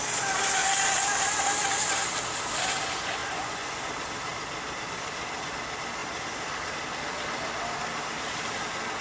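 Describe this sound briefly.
Small boat's motor running as it moves across the water, a whine that glides up and down in pitch.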